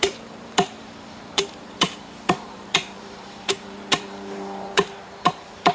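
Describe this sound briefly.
Small axe chopping a green stick against a log.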